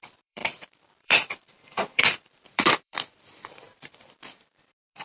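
Scissors snipping through folded blouse fabric while a curved neckline is cut: about ten short, separate snips, faint, stopping near the end.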